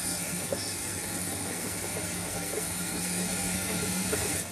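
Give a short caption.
A 7mm-scale model goods train rolling slowly along the track: a steady hiss and low hum, with a few faint clicks from the wheels.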